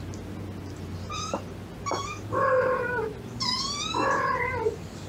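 Cats meowing: about five faint, high meows, two short ones and then three longer calls that rise and fall in pitch.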